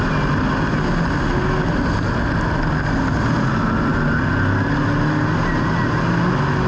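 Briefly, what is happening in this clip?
Several car engines running at once over a steady din, their pitches rising and falling as they rev and ease off.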